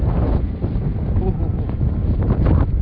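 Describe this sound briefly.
Loud wind rushing and buffeting over the microphone of a camera carried on a horse moving fast on a riding track, the air noise swelling and dipping unevenly.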